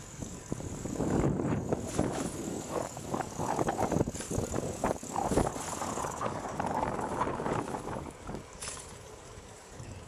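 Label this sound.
bicycle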